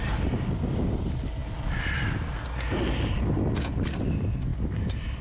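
Pneumatic nail gun firing several sharp shots in quick succession, starting about three and a half seconds in, as it nails a wooden block into place. Wind rumbles steadily on the microphone throughout.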